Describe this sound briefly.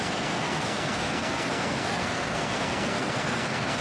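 Niagara Falls' falling and churning water making a loud, steady rushing noise without a break.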